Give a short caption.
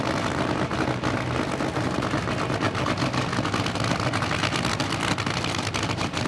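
Supercharged drag-racing funny car engine running.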